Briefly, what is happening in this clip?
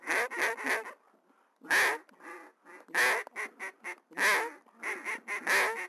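Duck call blown hard close by.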